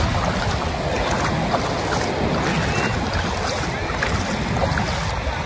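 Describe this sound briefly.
Ocean surf washing steadily up a shallow beach, with wind rumbling on the microphone.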